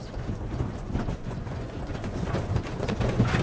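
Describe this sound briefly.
Many sheep hooves clattering and scrabbling on a livestock trailer's metal floor and ramp as the flock hurries out, a dense, irregular patter of small knocks.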